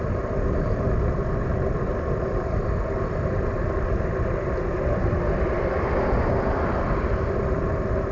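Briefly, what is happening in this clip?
Riding noise of an e-bike on a paved cycle path: wind on the microphone and tyre rumble, with a steady hum underneath.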